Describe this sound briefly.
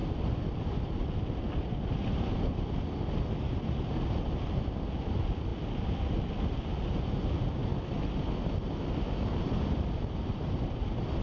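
Airflow of a hang glider in flight buffeting the microphone of a camera mounted on the glider: a steady, loud rush of wind.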